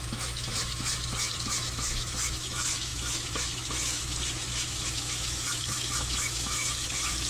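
Kitchen tap water running onto a bamboo cutting board in a stainless steel sink while a brass-bristle brush scrubs the wet board in quick repeated strokes, a few a second.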